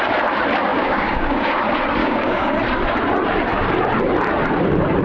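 Loud, steady jet engine noise from an F-16 Fighting Falcon's single turbofan as the fighter flies past overhead, with a faint crackle in it.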